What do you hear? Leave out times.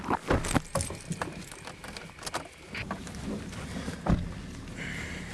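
Clicks, knocks and rustling of people getting into a pickup's cab.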